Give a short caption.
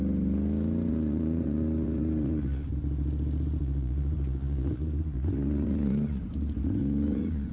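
Off-road vehicle engine running under changing throttle, its revs climbing and dropping again and again as it is ridden.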